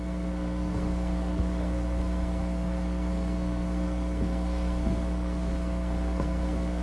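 Steady electrical mains hum with a faint hiss. A few faint soft knocks sound now and then.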